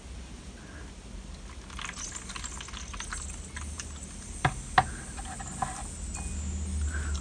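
Teaware being handled on a wooden tea tray: two light, sharp clicks about a third of a second apart, midway through, and a fainter one after, over faint room hiss.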